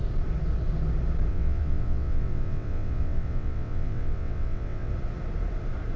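Tour bus engine and road noise heard from inside the moving bus: a steady, loud low rumble.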